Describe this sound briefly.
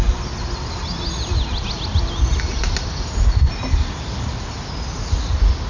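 Garden ambience with a flying insect buzzing close to the microphone, making dull low bumps.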